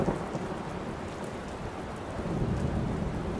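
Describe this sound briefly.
Steady rain hissing, broken by several short, low rumbles.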